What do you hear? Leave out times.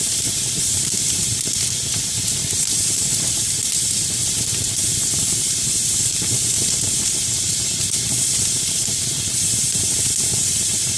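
Damp firewood burning in a fireplace: a steady hiss of moisture steaming out of the wood, with many small, irregular crackles and pops over a low rumble of flame.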